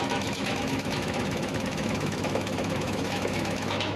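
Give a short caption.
Motor-driven cassava slicer running, its spinning disc blade chopping tubers into chips with a fast, steady chatter over a constant machine hum.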